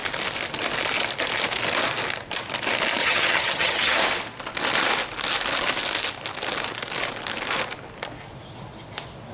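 Thin plastic bread bag crinkling and rustling as it is opened and a hand reaches in for slices, for about eight seconds. This is followed by a few light clicks near the end.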